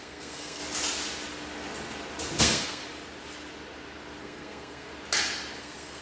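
Two sudden knocks about three seconds apart, the first much louder, over a steady low hum.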